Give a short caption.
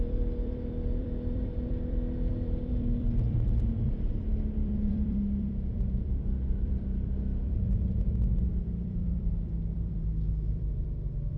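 A car engine on an ice driving track.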